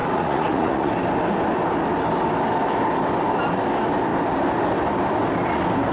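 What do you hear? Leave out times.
SMRT North-South Line MRT train running steadily through its tunnel, heard from inside the carriage: an even, loud rumble of wheels on rail with a constant hum under it.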